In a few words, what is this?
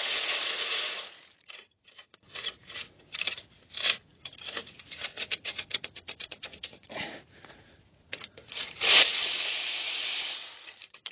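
power tool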